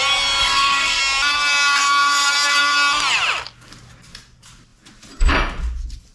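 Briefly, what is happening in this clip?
Power drill boring a hole in an exhaust manifold: a first short run.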